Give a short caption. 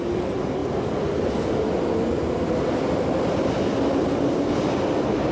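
London Underground Piccadilly line train pulling out of the platform.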